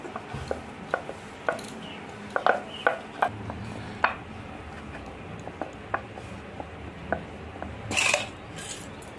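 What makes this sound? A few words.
rolling pin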